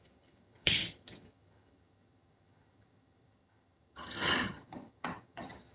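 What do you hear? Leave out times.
Small metal clicks and knocks from a toy steam engine's spirit burner and its tin base being handled.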